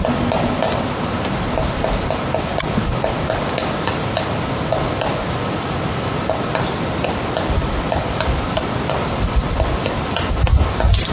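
Pileated woodpecker excavating into a tree trunk while foraging: single sharp knocks of its bill on the wood, irregular, about two a second, with a pause of about a second midway.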